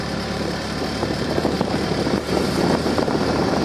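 TVS NTorq scooter's single-cylinder engine running steadily at low road speed, under wind rush and tyre noise on the wet road.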